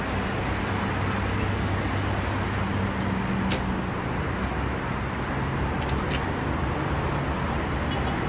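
Road traffic passing on a multi-lane road: a steady wash of tyre and engine noise, with the low hum of passing vehicles' engines that fades about halfway through. A few faint, short high clicks come in the middle.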